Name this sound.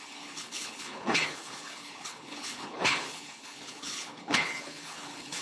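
forging machine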